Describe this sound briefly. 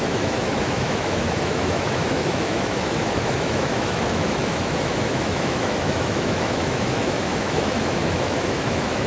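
Mountain river water pouring over rocks at a small waterfall cascade, a steady, even rush with no breaks.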